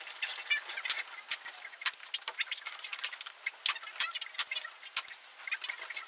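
Black polythene damp-proof membrane crinkling and gaffer tape being worked onto a canoe's wooden frame by hand: a dense, irregular run of crackles with sharp clicks and snaps.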